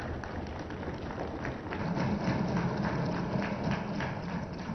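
Assembly members applauding by thumping their wooden desks and clapping, many irregular knocks overlapping. It grows fuller and louder about two seconds in.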